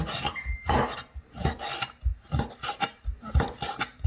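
Stainless steel cleaver slicing cooked pig ears into strips, each stroke knocking down onto a wooden cutting board, about two strokes a second with the loudest about a second in.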